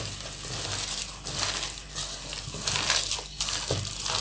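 A hand mixing sliced onions, green chillies and herbs into thick gram-flour batter in a steel bowl: soft, irregular rustling and squishing with a few light knocks.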